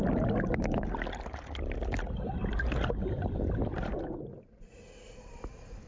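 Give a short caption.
Scuba diver breathing through a regulator underwater.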